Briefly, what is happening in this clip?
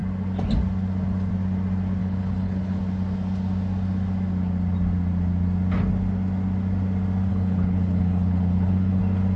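Heavy diesel machinery engine running steadily with a deep hum.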